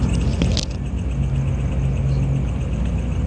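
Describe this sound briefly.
Night insects, crickets, chirping steadily in fast pulsed trills over a low rumble.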